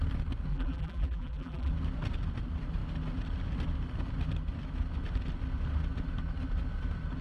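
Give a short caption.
Kawasaki Vulcan 900 LT cruiser's V-twin running steadily at highway speed, with loud wind rush over the microphone.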